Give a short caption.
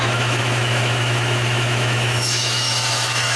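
Table saw running with its motor humming steadily while the blade cuts a dado groove along a wooden drawer side for the drawer bottom.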